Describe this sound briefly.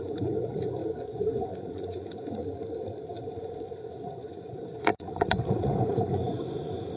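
Scuba breathing heard underwater through a camera housing.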